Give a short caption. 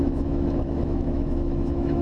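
Bobcat E50 mini excavator's diesel engine and hydraulics running steadily under load while the ripper tooth and thumb tear a stump and roots out of the ground.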